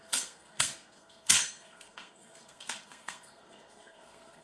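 Metal clicks and knocks from a Ruger Air Hawk break-barrel air rifle's barrel and action being wiggled into line at the hinge: three sharp clicks in the first second and a half, then a few fainter ones.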